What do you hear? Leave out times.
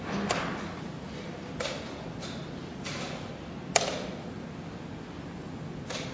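Wooden chess pieces knocking onto the board and chess clock buttons clicking as moves are made in quick succession during blitz play: a string of separate sharp knocks.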